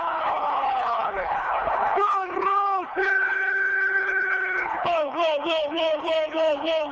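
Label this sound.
commentator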